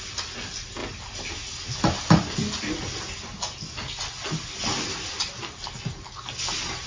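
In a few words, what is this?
eating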